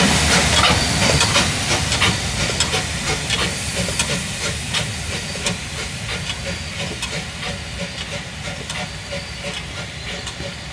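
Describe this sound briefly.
Passenger coaches of a steam train rolling past close by, wheels clattering on the rails.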